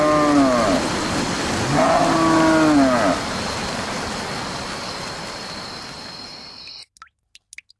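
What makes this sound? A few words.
rain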